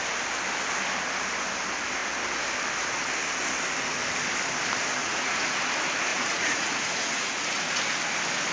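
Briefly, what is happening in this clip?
Heavy rain falling in a steady, even hiss.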